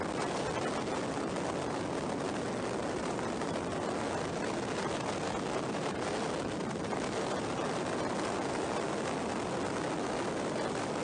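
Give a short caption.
Steady rush of wind buffeting the microphone, mixed with engine and road noise, from a motorcycle at highway speed.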